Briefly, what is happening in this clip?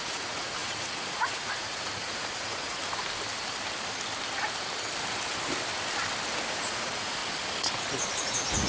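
Steady hiss of rain over wet grassland and forest, with a few sharp ticks and short high trills.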